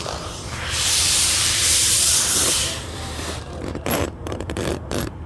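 A loud hiss, mostly high-pitched, lasting about two seconds, followed by a few soft rustles and taps.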